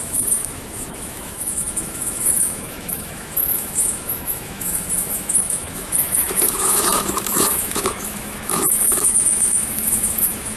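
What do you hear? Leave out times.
Dense, jangling high-pitched twittering and clicking of forest birds around the nest.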